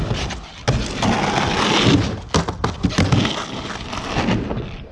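Skateboard wheels rumbling up a small wooden quarter-pipe ramp and across rough asphalt, with several sharp clacks of the board hitting the ramp.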